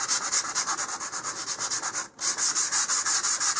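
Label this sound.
sandpaper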